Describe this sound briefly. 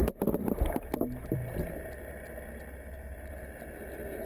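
Muffled underwater water noise and a low rumble, as heard by a submerged camera.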